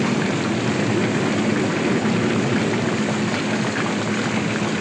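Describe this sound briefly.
Steady industrial noise with a low hum from a blast furnace being tapped, its molten iron running through channels into ladles.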